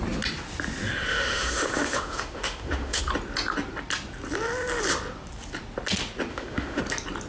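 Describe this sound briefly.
A person chewing and biting food close to the microphone: many short, irregular wet clicks and smacks, with some crunching.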